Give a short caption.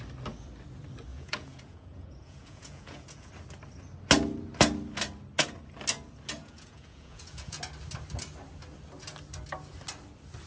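A cloth wiping and knocking against the cab glass and bodywork of a JCB 3DX backhoe loader.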